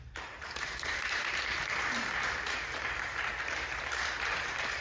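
Audience applauding, the clapping starting suddenly a moment in and carrying on steadily.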